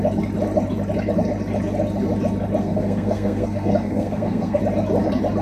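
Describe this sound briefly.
Small aquarium sponge filter running: continuous bubbling and trickling of water, over a steady low hum.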